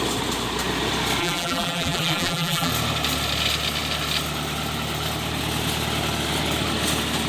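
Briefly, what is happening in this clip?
Diesel engine of a tracked rice-harvesting machine running steadily, its note shifting now and then as the machine is worked.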